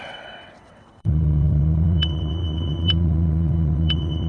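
2007 Audi Q7's 3.6 VR6 engine held steady at about 3000 rpm, starting suddenly about a second in. The instrument cluster sounds two high warning beeps about two seconds apart. This is the low oil pressure alert, which a replacement oil pressure switch has not cured.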